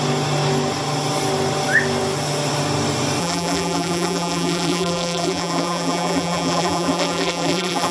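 Electric buffing machine running steadily with a low drone, its polishing wheel spinning against an aluminium motorcycle wheel hub being polished. A brief rising squeak about one and a half seconds in.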